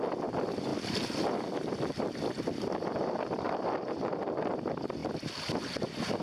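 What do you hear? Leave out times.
Wind blowing over the microphone and water rushing and splashing along the hull of a sailing canoe under way in choppy water: a steady rush broken by constant small splashes.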